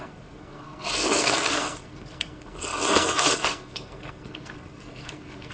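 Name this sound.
slurping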